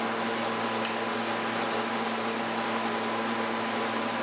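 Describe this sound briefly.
Chiller running: a steady mechanical hum with several constant tones over an even hiss, unchanging throughout.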